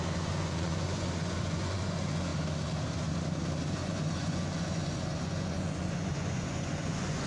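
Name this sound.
combine harvester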